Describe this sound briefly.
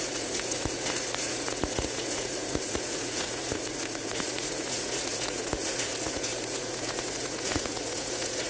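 Stick (shielded metal arc) welding arc crackling and sizzling steadily as an overhead bead is laid on a steel plate.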